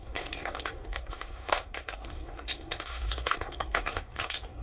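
Foil wrapper of a Pokémon trading card booster pack crinkling in the hands as it is worked at to get it open, in short irregular crackles.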